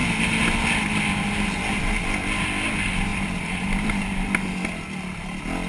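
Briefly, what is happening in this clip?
Dirt bike engine running hard on a motocross track, its pitch rising and falling as the rider works the throttle, heard close up from a camera on the bike under a steady rush of noise.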